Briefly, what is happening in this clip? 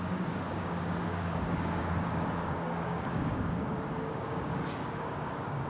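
Street traffic.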